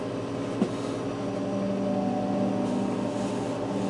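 Steady electrical hum of a running household appliance, with a lower hum tone coming in about one and a half seconds in, and a faint click near one second.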